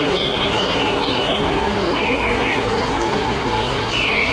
Morning forest near river and train 1
Sound of spring morning in forest. Birds are singing. A river flows nearby and a train runs in distance.
birds, river, train